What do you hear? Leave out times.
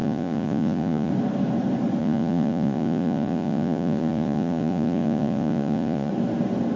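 John Deere S670 combine's engine running at full throttle, heard from inside the cab as a steady low hum with a faint steady tone above it.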